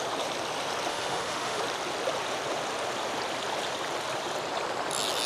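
River water running steadily, an even rush that does not let up, with a brief higher hiss near the end.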